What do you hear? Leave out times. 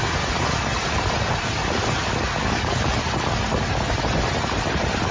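Speedboat ride: steady wind buffeting the microphone over the rush of water and the running engine.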